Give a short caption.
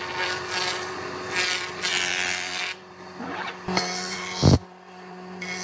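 Combination jointer-planer machine running and planing a pine board: a steady motor and cutter-head tone under loud rushing cutting noise, with a few short breaks between passes.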